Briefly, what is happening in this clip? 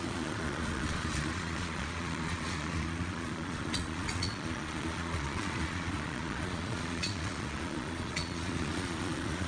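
Freight train of railroad tank cars rolling past: a steady rumble of steel wheels on the rails, with a few sharp clicks now and then.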